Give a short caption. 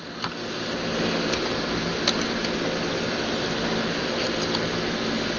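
Steady mechanical room hum, with a few small clicks from hands handling the hook and crab.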